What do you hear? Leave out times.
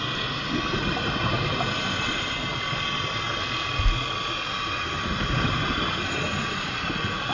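Muffled underwater sound heard through a GoPro's waterproof housing, with the diver's own scuba regulator breathing.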